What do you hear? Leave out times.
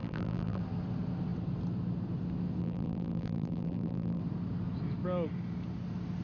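John Deere excavator's diesel engine and hydraulics running under load while digging.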